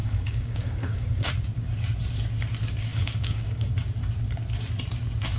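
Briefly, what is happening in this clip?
Scattered crinkles and light clicks as Bengal kittens play with a shiny plastic gift bow and crunch dry kibble on a tile floor, over a steady low hum.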